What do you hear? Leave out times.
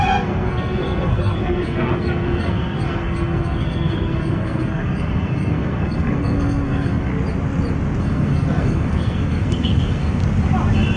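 Open-air ambience at a cricket ground.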